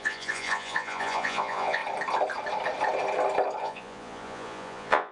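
Red wine glugging out of a glass bottle as it is poured into a wine glass, about four glugs a second, stopping about three and a half seconds in. Near the end come two sharp knocks as the bottle is set down on the glass tabletop.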